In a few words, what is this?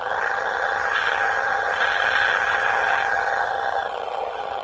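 radio noise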